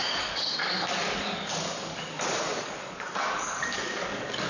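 Ball hockey play: several sharp thuds and taps of sticks and ball on the playing surface, with short high squeaks in between.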